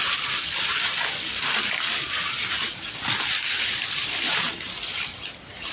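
Dry bamboo leaves and twigs crackling and rustling underfoot and under hand as someone pushes through thick leaf litter: an irregular string of crisp crunches and snaps.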